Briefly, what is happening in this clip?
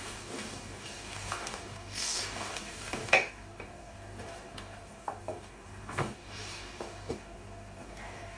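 Cutlery and dishes knocking and clinking during a meal at a table, with a table knife scraping on a slice of bread. The knocks come scattered and irregular.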